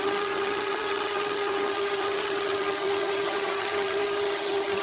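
FPV racing drone's motors and propellers whining steadily in flight, heard from on board. The whine is loud and buzzing, and its pitch holds nearly level.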